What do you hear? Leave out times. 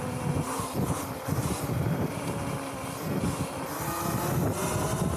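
Whine of the Sotion aftermarket electric motor on a Surron electric dirt bike under riding load, its pitch rising and falling with speed.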